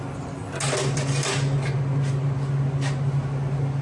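A steady low machine hum that starts about a second in, with a few light metallic clicks and taps of metal being handled.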